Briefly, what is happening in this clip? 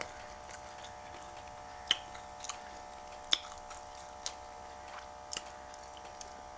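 Close-up mouth sounds of a person chewing chicken kosha and rice eaten by hand, with many short, sharp wet clicks scattered throughout, over a steady electrical hum.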